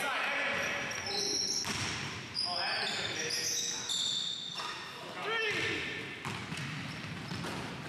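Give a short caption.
Basketball game in a reverberant gym: sneakers squeaking on the hardwood court, the ball bouncing, and players calling out now and then.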